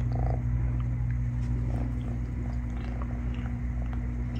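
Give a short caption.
A cat purring faintly and steadily as it is stroked, with a few soft small clicks.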